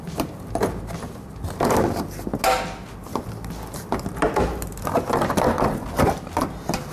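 Irregular clicks, knocks and rattles of a clip tool and plastic parts as a body clip is pried out of the plastic undercarriage splash shield, with one ringing metallic clink about three seconds in.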